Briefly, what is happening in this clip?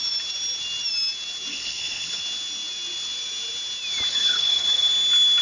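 Plunge router running as it bores 20 mm bench-dog holes through a jig into the bench top. A steady high whine runs throughout.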